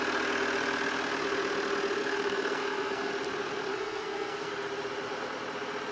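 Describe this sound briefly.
Homemade 4x4 tractor's engine idling steadily.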